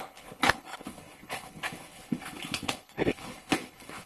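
Plastic packaging and air pillows being rummaged through in a cardboard shipping box, crinkling and rustling with irregular sharp snaps.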